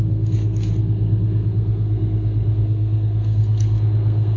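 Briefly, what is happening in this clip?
Lexus engine idling with a steady, loud, deep rumble, a racket with a fast, even pulse.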